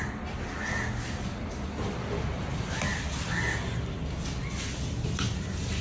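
A bird calling again and again in short harsh calls, in groups of two or three, over a steady low rumble. Two sharp knocks cut through, the second about five seconds in and the loudest sound.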